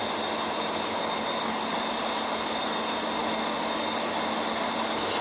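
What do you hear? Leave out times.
Cabin noise of a Roslagsbanan narrow-gauge electric commuter train running along the line, a steady rolling rumble and hiss.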